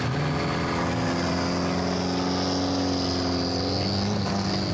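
Nissan 240SX drift car's engine running at low revs as the car rolls slowly past, a steady drone that rises a little midway and eases back down.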